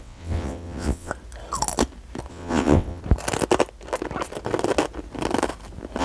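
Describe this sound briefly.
A child crunching and chewing Sun Chips multigrain chips close to a clip-on microphone.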